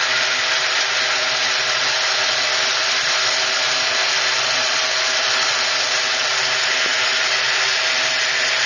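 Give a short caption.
The electric lift motor and gearing of a 1965 Acosta MTA4 motorised toaster running steadily, whirring as it slowly raises the toast.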